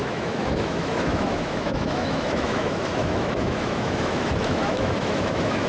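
Powerboat running fast through choppy water, the rush of its wake and spray under wind buffeting the microphone, with irregular thumps about once or twice a second.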